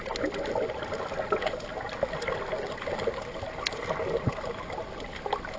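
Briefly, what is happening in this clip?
Muffled underwater water noise picked up by a submerged camera.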